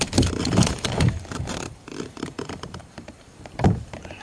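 Knocks and thunks on a plastic kayak as a freshly caught bass is handled and unhooked, several sharp knocks in the first two seconds, scattered lighter clicks, then one more thump near the end.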